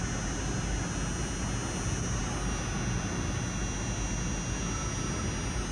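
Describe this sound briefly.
Steady, even rushing noise filling an empty indoor gymnasium, with no speech or impacts.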